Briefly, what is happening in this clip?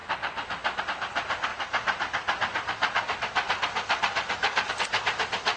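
Steam locomotive approaching, its rapid exhaust beats growing steadily louder as it nears.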